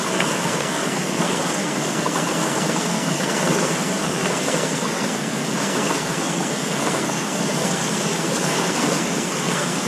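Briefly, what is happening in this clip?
Steady rush of flowing water where a current of water churns into the river beside the bank.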